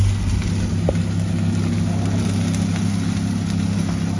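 A motor running with a steady low hum.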